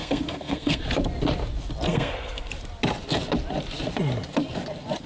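Irregular clicks and knocks of hands handling the gas engine, its fittings and its fuel and water lines inside the RC boat's hull.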